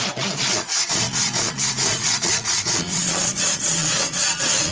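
Hand saw cutting through wood with rapid, even back-and-forth strokes.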